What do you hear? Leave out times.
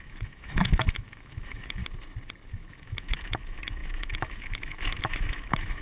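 Mountain bike rolling over rocky dirt singletrack: tyre crunch and frequent clicks and rattles as the bike bounces over stones, over a low wind rumble on the microphone.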